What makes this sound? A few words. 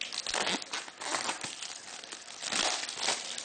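plastic wrap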